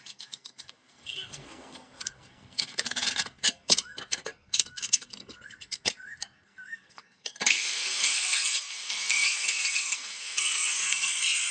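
Steel parts of a scrap-steel toy clinking and knocking as they are handled, with a few short scrapes. About two-thirds of the way in, an angle grinder starts grinding steel plate, a loud steady hiss that dips briefly twice.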